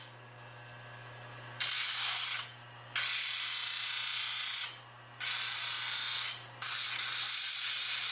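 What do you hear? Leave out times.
Homemade bench sander driven by an old 1/4 hp, 1750 rpm single-phase washing-machine motor, humming steadily, while a knife blade is pressed against its spinning sanding disc in about fourteen short passes.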